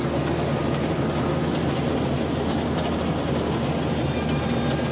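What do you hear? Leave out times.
Rice combine harvester running steadily: a constant engine drone with the clatter of its machinery, unchanging throughout.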